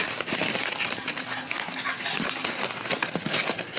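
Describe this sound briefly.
Sheet of paper being folded and creased by hand, with irregular crinkles and sharp rustles.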